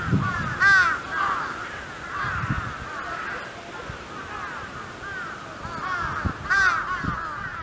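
A group of birds calling, many short overlapping calls rising and falling in pitch, in a steady chorus that swells about a second in and again near the end.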